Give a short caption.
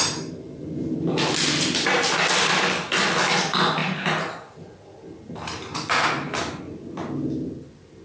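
Pens and pencils rattling and clicking against each other as they are put into a folded-paper box.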